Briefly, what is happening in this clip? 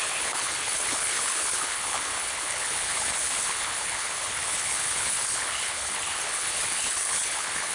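Homemade 2-inch PVC hydraulic ram pump cycling.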